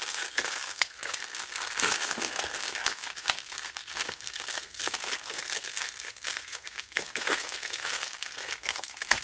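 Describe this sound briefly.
Plastic bubble mailer crinkling and rustling as hands tear it open and pull out the box inside.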